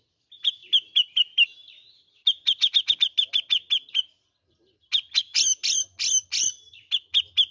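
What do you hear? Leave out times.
Grey-cheeked bulbul (cucak jenggot) singing.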